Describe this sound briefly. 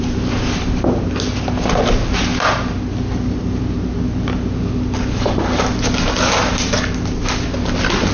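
Cardboard soda-can case scraping, crinkling and knocking on a tile floor as a cat and kitten wrestle in and around it, in irregular bursts.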